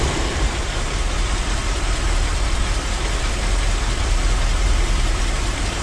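1977 Corvette L-48 350 V8 with a Quadrajet carburetor idling steadily at about 750 rpm, heard from inside the cabin. About three minutes after a cold start, the choke has come off and the fast idle has dropped to low idle.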